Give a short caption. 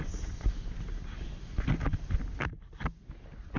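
Knocks and thumps from a fire engine's metal diamond-plate bumper compartment lid being handled.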